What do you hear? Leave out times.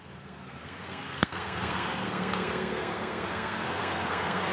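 Road traffic: motor vehicles passing, the engine noise swelling and fading several times.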